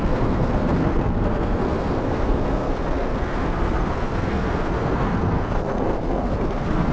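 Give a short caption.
Steady loud wind rush buffeting the microphone of a camera on a motorcycle riding at highway speed, with the motorcycle's road noise underneath.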